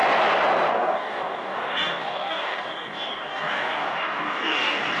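Jet engine of a straight-winged jet with wingtip tanks (Lockheed T-33 type) at high power during its takeoff run. A loud rushing roar steps down about a second in, and a high whine then slowly falls in pitch as the jet passes.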